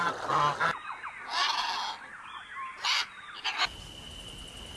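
Swans honking for about the first second; then, after a cut, a macaw's harsh squawks, two loud ones about a second and a half apart, with softer warbling calls between. Near the end the sound changes to a steady high-pitched tone over a faint hiss.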